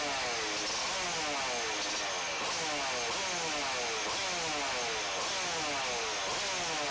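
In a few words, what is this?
scooter engine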